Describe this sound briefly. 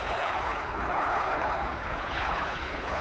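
Boeing 737 airliner's jet engines on landing: a steady roar that swells briefly early on.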